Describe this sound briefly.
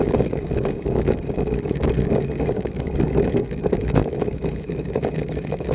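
Bicycle rolling over wet cobblestones, heard through a handlebar-mounted Contour Roam action camera on a makeshift Jessop/Minoura mount. A continuous rattling rumble of the camera, mount and bike shaking over the setts, with a dense run of rapid small knocks.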